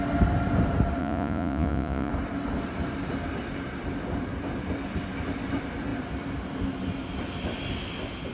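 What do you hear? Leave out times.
Rhaetian Railway Ge 4/4 III electric locomotive and its coaches passing close by.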